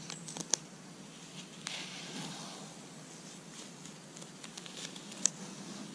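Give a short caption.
ScotchBlue painter's masking tape being peeled off bus sheet metal beside a fresh bead of sealant: a faint rustle with scattered sharp little ticks.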